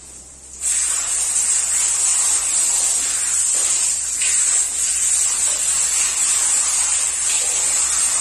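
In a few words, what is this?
shower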